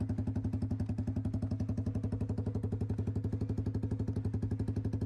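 Yamaha R15's single-cylinder four-stroke engine idling through a truck-style 'suos' exhaust pipe: a loud, fast, even throb that holds steady.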